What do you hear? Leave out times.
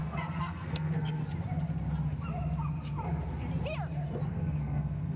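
A steady low engine-like hum under background voices and short high calls.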